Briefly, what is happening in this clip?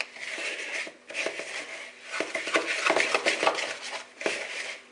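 A metal fork beating a thick dough of egg and powdered milk in a plastic bowl: quick, continuous clicking and scraping of the fork against the bowl, with a few short pauses.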